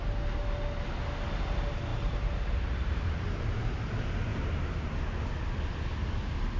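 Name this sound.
traffic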